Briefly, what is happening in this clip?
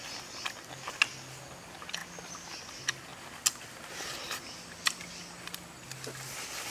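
Person eating grilled chicken by hand: irregular sharp clicks and crunches from chewing and pulling meat off the bone.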